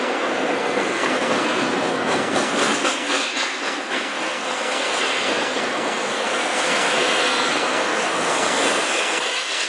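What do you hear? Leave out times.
Freight train cars rolling past, wheels clicking over the rail joints with a faint wheel squeal.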